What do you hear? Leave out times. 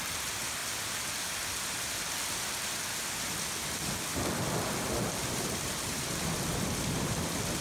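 Thunderstorm: a steady hiss of rain.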